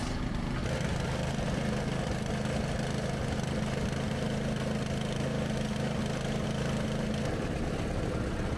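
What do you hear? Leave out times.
An engine running steadily at idle.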